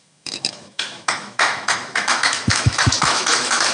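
Audience applause: a few scattered hand claps start about half a second in and thicken into steady clapping from a small crowd.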